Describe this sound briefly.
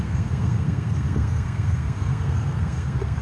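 Outdoor ambience.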